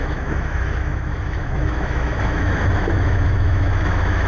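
A Cabo 40 sportfishing boat's diesel engines running with a steady low rumble, mixed with the rush of churning wake water and wind buffeting the microphone.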